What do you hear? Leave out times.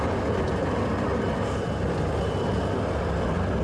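Diesel engine of a Mercedes-Benz Unimog trial truck running hard under load as its tyres churn up a loose sand slope, a loud, steady engine noise.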